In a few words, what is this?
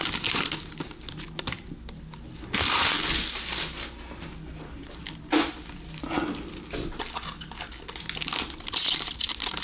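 card pack wrapper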